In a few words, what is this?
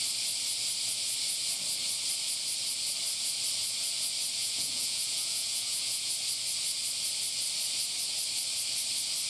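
cicadas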